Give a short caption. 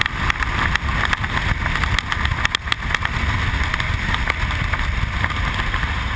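Honda VTR1000's V-twin engine running as the motorcycle rides along at steady speed, mixed with heavy wind rush on the microphone.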